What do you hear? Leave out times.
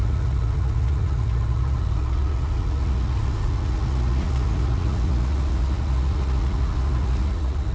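Super Decathlon's four-cylinder Lycoming engine and propeller idling steadily at low power on the ground, heard from inside the cockpit, with small shifts in its low drone.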